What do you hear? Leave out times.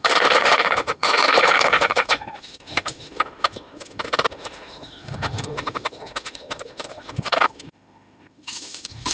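Food frying in a nonstick pan while a spatula stirs and scrapes it in repeated bursts, with sizzling underneath.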